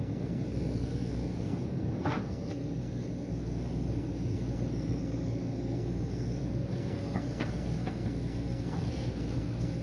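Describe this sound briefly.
Hydraulic excavator's diesel engine running steadily under load as the arm and bucket dig and lift wet mud, with a few sharp knocks scattered through.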